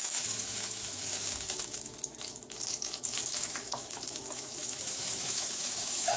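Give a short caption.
A tablespoon of butter melting and sizzling in about a teaspoon of hot oil in a frying pan, stirred with a wooden spoon.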